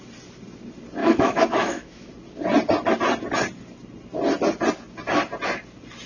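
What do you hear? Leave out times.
Plastic-gloved hands mixing a rice stuffing for mahshi in a plastic tub: rubbing, rustling sounds in five short bursts.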